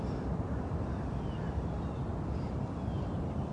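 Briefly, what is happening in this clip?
Outdoor background of a steady low rumble with faint, scattered bird chirps.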